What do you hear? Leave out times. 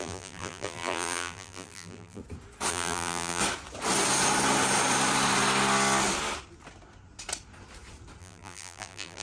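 Clatter of fittings being handled.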